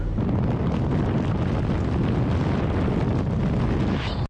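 Loud wind rushing and buffeting over the microphone of a camera held outside a car at highway speed, mixed with the twin-turbo Corvette's engine and road noise. It starts abruptly about half a second in and cuts off suddenly near the end.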